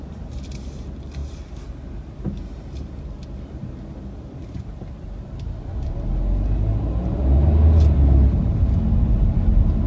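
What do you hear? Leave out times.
Car driving: a low engine and road rumble that eases off to a quieter hum for most of the time.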